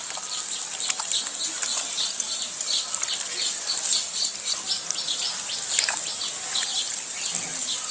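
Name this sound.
bird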